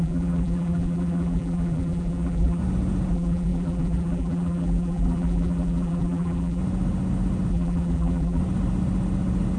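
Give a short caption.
Semi truck's diesel engine running steadily on a long downhill grade, heard inside the cab as an unbroken drone with a constant hum.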